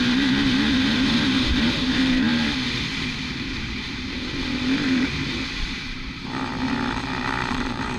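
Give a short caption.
Motocross bike engine revving hard and easing off again and again as it is ridden through the gears, heard close from on the bike.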